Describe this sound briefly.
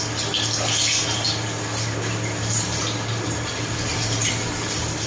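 Water from a handheld shower sprayer rinsing hair over a shampoo basin, with irregular splashes and drips, over a steady low hum.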